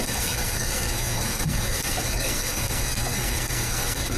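Steady low hiss and hum with a few light clicks and knocks as a gloved hand handles the open Bridgeport 8F power feed gearbox. The sharpest knock comes near the end.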